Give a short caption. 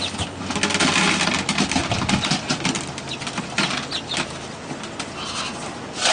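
Hens clucking and chirping in short scattered calls, with knocks and rustling as plastic buckets are picked up and set down on wood-shaving bedding.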